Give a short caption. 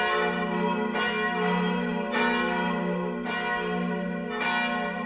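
Church bells ringing in a peal, several bells struck over one another with a lingering hum.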